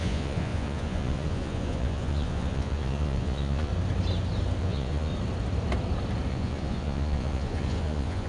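Steady low rumble of wind buffeting the microphone of a moving camera, with a few faint clicks.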